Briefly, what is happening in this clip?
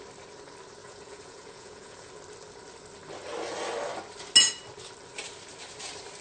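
Kitchen utensils clinking and knocking against pots and dishes in a scattering of separate sharp clicks.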